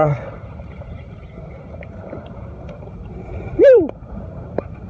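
A man's voice held on one wobbling note cuts off just after the start, leaving a low wind-and-water hiss. About four seconds in comes a short, loud yelp that falls in pitch, followed by a light click.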